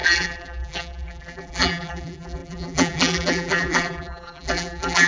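Steel band peg knocking and clicking against the squat rack's base as it is pushed into its hole and secured: a series of short, irregular metallic knocks.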